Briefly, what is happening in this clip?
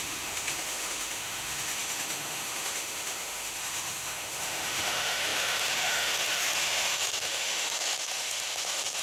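KATO model trains running on model track: a steady rolling hiss of small metal wheels on the rails, with fine clicks over the rail joints and a low motor hum.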